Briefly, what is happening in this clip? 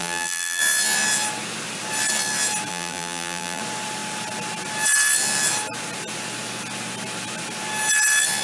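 Table saw running steadily with a constant hum from the spinning blade.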